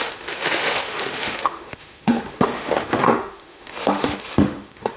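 Clear plastic packaging bag crinkling as a new angle grinder is pulled out and unwrapped from it, followed by about five sharp knocks of the tool and packaging being handled against the table.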